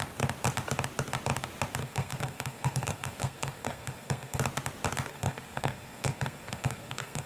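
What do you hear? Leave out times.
Long natural fingernails tapping fast and lightly on the hard plastic lid of an eyeshadow palette.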